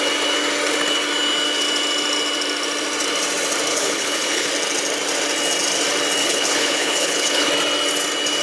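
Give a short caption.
Electric hand mixer with a whisk attachment switching on and running steadily, whipping foamy egg whites with sugar in a stainless steel bowl.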